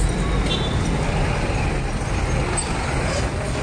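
Road traffic at a city intersection: cars and trucks passing, a steady low rumble of engines and tyres.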